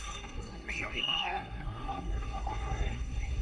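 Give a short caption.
Raised voices shouting from below, heard over a steady low wind rumble on the camera's microphone, with a few sharp clicks and knocks.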